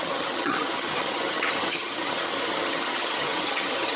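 Onion paste sizzling as it fries in oil and ghee in a kadai, stirred with a wooden spatula. A few knocks of utensils against the pan cut through the sizzle, the sharpest about two-thirds of a second in.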